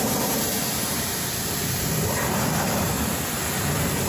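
MTM Hydro PF22 foam cannon on a pressure washer spraying diluted Labocosmetica Primus pre-wash onto a car wheel and tyre: a steady hiss of spray.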